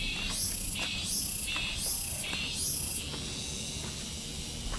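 Insects chirping high-pitched in rhythmic pulses, about one every two-thirds of a second, which stop about three seconds in and leave a steady high insect hiss. Wind rumbles low on the microphone throughout.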